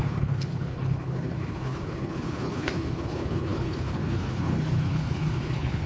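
Refrigerator compressor running with a steady low hum. Two light sharp clicks come about a half and two and a half seconds in.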